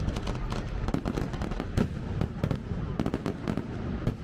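Fireworks display going off in rapid succession: a dense, unbroken run of bangs and crackles, several a second, over a continuous low rumble.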